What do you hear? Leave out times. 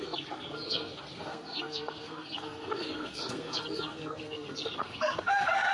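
Chicks peeping constantly in quick, high, falling chirps, with a hen's low clucking among them.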